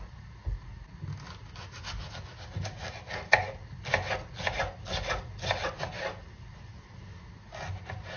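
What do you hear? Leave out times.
Chef's knife slicing cucumber on a wooden cutting board: runs of quick, even chops.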